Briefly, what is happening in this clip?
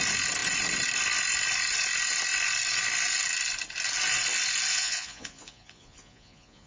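Hand-chain hoist being worked to lift a heavy boat shaft tube: a steady, loud ratcheting clatter of chain running through the block.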